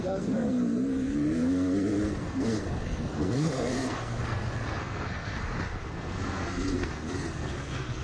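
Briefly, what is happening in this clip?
Two-stroke dirt bike engine being ridden hard, its pitch climbing and dropping back again and again as the rider accelerates, shifts and backs off.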